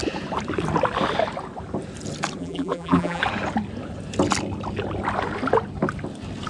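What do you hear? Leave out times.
Kayak paddling.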